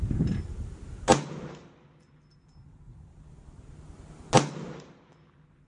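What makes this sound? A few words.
rifle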